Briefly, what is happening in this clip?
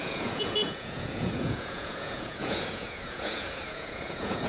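Triumph Tiger 800 XCx's three-cylinder engine running as the bike rolls at low speed.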